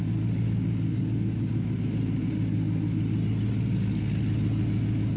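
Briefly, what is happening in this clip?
Maserati GranTurismo V8 idling on a cold start with its catalytic converters removed, the exhaust open straight from the manifolds, very loud.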